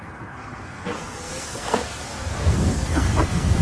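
A dense white vapour cloud pouring out with a hiss that builds from about a second in. About two and a half seconds in, a loud low rumble joins it and keeps growing.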